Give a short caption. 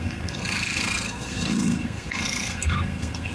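Cat purring, a faint steady low rumble, with soft wet licking and rustling as newborn kittens are licked and pottied.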